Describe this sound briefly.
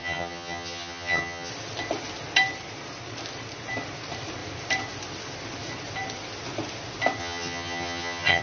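Chopped onion and green chillies sizzling as they sauté in a pot, stirred with a wooden spatula that knocks against the pot's side again and again with a short ring.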